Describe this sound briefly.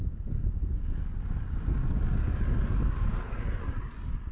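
Unsteady low rumble with a light hiss from an outdoor microphone, played back sped up threefold, with no distinct events standing out.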